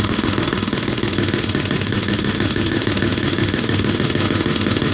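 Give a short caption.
Miniature M12/ET5 four-stroke model gas engine running steadily, its exhaust popping in a rapid, even beat.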